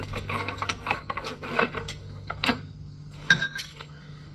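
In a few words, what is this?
debris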